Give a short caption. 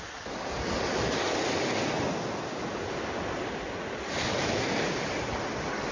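Small Baltic Sea waves breaking and washing up a sandy beach.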